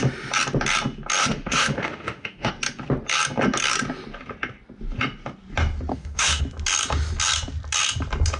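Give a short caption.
Socket ratchet clicking in quick runs as it turns the ignition coil bolts on a Poulan 3400 chainsaw.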